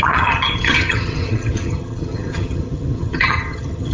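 Soft wet swishes and dabs of a paintbrush working in water and wet gouache: a few short strokes near the start, one about a second in and one near the end, over a faint steady hum.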